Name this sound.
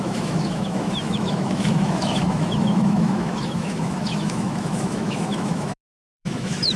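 chick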